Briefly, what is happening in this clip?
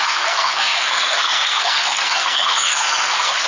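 Shallow stream running steadily over a pebbly riffle, a continuous gentle rippling of water.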